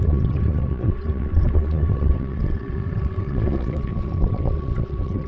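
Wind buffeting the microphone in a steady low rumble over the even whine of a canoe's electric outboard motor under way.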